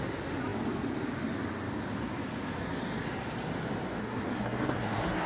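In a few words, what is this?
traffic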